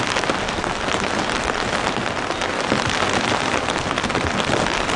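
Steady rain falling, with many small ticks of single drops landing.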